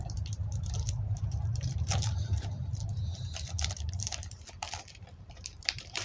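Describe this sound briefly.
Cellophane shrink wrap being torn and peeled off a plastic DVD case.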